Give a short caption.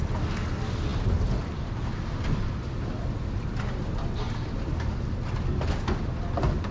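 Steady low background rumble of a busy stall, with scattered knocks and clatter of stainless steel trays being handled and a knife cutting fruit on a board.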